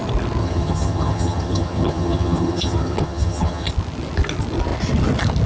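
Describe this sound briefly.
Close-miked chewing of red sileti: sharp, irregular crunches and crackles as the hard pieces break between the teeth, a few louder snaps among many small ones.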